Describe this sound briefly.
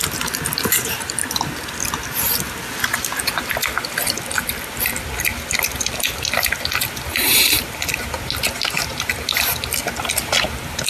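A Boston Terrier puppy eating a raw beef and vegetable dinner from a stainless steel bowl. Wet chewing, smacking and licking, with many small irregular clicks.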